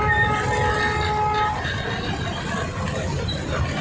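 A vehicle horn held on one steady chord, cutting off about one and a half seconds in, over the low rumble of traffic engines.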